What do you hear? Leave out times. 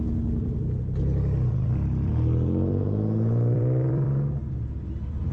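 Several car engines running and revving, their pitch rising and falling as cars pull away.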